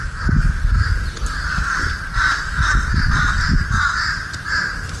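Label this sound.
bird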